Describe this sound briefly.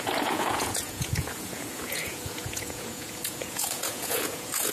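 Crunchy cheese-flavoured corn puff snack being bitten and chewed.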